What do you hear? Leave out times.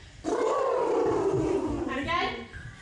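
Human voices making loud, drawn-out wordless sounds that slide up and down in pitch, in a few long calls, as in a vocal warm-up.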